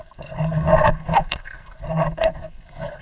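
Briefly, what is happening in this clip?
Sea water sloshing and gurgling, muffled as heard by a camera held underwater.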